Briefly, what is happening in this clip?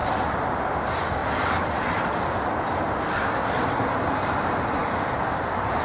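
Double-stack intermodal container well cars of a Norfolk Southern freight train rolling past, a steady rumble and rattle of steel wheels on the rails.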